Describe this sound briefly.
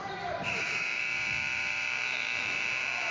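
Basketball bouncing and voices echoing in a gymnasium.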